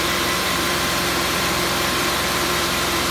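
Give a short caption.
Kioti DK4510 tractor's diesel engine running at a steady fast idle of about 2500 rpm during a parked regeneration of its exhaust particulate filter.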